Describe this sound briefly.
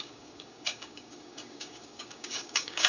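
Irregular clicks and light metallic taps from a bare 3.5-inch floppy disk drive mechanism being turned over and handled, its metal frame and levers knocking.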